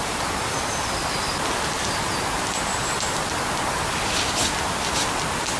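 Small twig campfire crackling faintly, with scattered sharp pops and snaps as it is fed and the flames take hold, over a steady low hiss. A couple of thin, high whistling notes sound in the first half.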